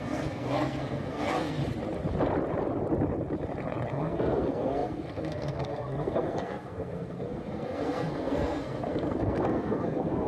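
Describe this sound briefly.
BMW E46 rally car's engine racing hard, its pitch rising and falling over and over as the driver revs and shifts.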